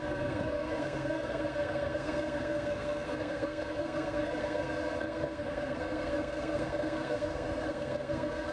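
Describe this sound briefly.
Steady, loud droning rush of a flame and its hot exhaust blowing through a long metal exhaust pipe, with several steady tones ringing over the noise and no change throughout.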